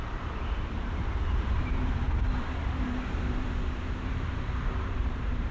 berlin, mariendorfer damm: spielplatz - the city, the country & me: playground
small park with playground nearby noisy street, birds vs. cars
the city, the country & me: june 8, 2012